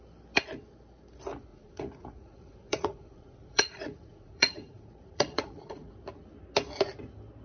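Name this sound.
spoon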